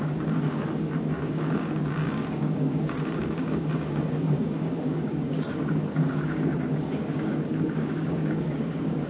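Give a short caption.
Steady whir of a small motor running, with a low hum.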